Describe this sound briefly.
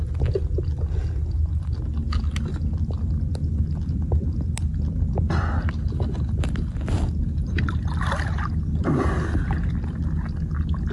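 Shallow water sloshing and gurgling around a person lying submerged and groping in a burrow under a mud bank, with scattered small clicks and a few short sloshes, over a steady low rumble.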